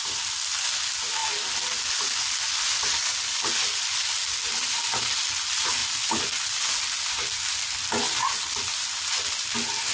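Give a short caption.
Egg fried rice sizzling in a frying pan.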